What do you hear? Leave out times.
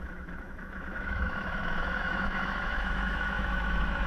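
Small outboard motor running steadily, pushing a loaded kayak through the water.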